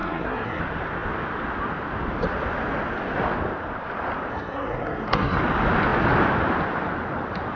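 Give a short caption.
Small surf waves washing up the sand and foaming around a microphone held at the waterline, with wind buffeting the microphone.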